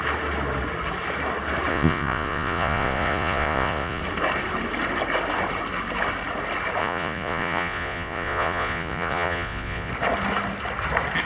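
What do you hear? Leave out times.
Steady rush of a fast-flowing river.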